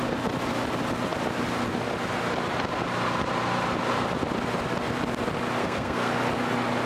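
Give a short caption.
Jet boat running at speed on a river: a steady engine drone over rushing water and wind.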